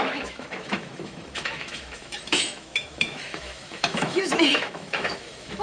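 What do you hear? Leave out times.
Kitchen clatter of plates, pots and cutlery knocking at irregular moments over the sizzle of frying on the stove. A few brief falling vocal sounds come through.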